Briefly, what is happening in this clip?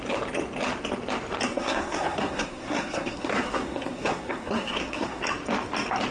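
Close-miked eating sounds: chewing and biting of beef rib meat and kimchi.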